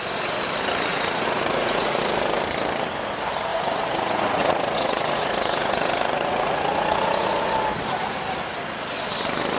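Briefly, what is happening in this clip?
Go-kart engines running hard, heard from on board a kart with others close ahead, their pitch rising and falling over and over as the karts speed up and slow for corners.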